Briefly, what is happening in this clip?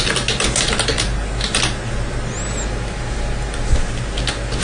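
Computer keyboard typing in quick bursts of keystrokes with short pauses between them, over a steady low hum.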